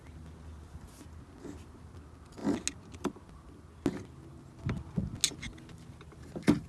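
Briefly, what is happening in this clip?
Scattered light clicks and taps of a Phillips screwdriver working the screws of a small 50cc scooter carburetor and of the metal carburetor body being handled, over a faint steady low hum.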